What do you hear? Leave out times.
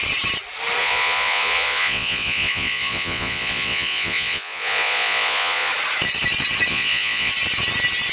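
Handheld angle grinder grinding the wear ridge off the outer lip of a truck's rear brake drum, running steadily on the metal and easing off briefly a few times. It is cutting the lip down at an angle so the drum will slide off past the shoes without catching.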